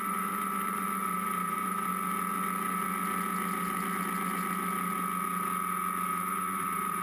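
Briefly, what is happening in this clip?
Electric motors and propellers of an FPV tricopter in flight, heard from its onboard camera: a steady buzz with a high whine that holds a nearly constant pitch.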